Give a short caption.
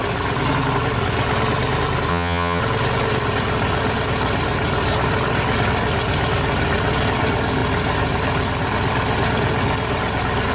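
Twin-turbo 1955 Chevy drag car's engine idling steadily with a deep rumble.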